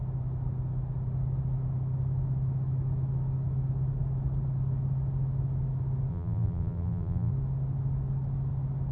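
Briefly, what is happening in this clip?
Porsche 928's V8 engine droning steadily inside the cabin on the move, over a low rumble of road noise.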